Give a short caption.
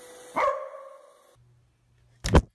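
Corgis barking.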